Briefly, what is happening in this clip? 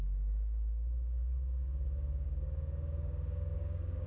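Stock exhaust of a 2021 Subaru WRX STI, its turbocharged 2.5-litre flat-four boxer engine rumbling as the car pulls away.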